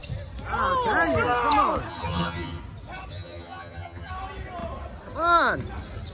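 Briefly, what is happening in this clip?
A basketball being dribbled on a hardwood gym floor during play, with voices calling out loudly several times over it.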